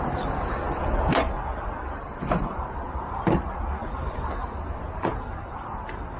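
Hard plastic knocks and clicks of a Givi top box being seated onto its rack mounting: five sharp knocks a second or two apart, the loudest about three and a half seconds in.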